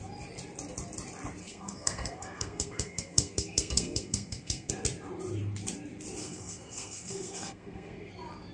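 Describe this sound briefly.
Flour being sifted through a fine metal mesh sieve into a glass bowl.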